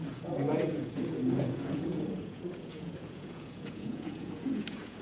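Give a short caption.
Low, indistinct murmur of voices in a meeting room, with scattered small ticks and taps of paper and pens as people mark paper ballots.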